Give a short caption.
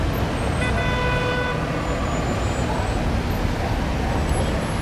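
Road traffic: steady noise of cars and motorbikes moving along the street.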